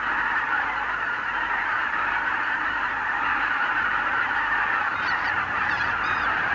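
A large flock of wild geese calling together in a dense, steady chorus of honking. From about two-thirds of the way through, single higher calls stand out above it.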